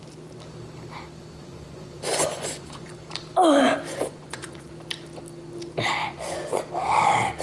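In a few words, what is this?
person eating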